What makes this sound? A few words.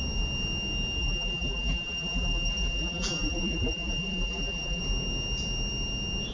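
buzzer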